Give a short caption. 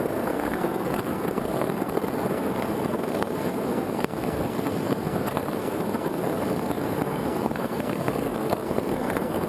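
Skysurfer FPV plane's 2200KV Turnigy electric motor and propeller running steadily under power, heard through the onboard GoPro's housing, mixed with wind rushing past the airframe. A faint steady hum sits under an even, unbroken drone.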